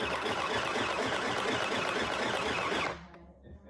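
Small electric sewing machine running at speed, a fast steady rattle of needle strokes that starts abruptly and stops about three seconds in.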